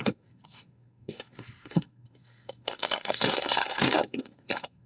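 A trading card pack's wrapper being torn open by hand and crinkled. A few light rustles are followed by a loud stretch of tearing and crinkling in the middle, with a sharp rip at its height, and more crinkling near the end.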